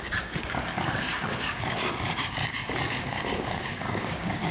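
Dogs' claws clicking on a tile floor in quick, irregular taps as a bulldog puppy and the other dogs move about.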